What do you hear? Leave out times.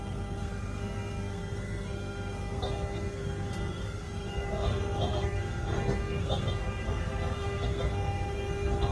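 Running noise inside a freight locomotive's cab as it moves slowly.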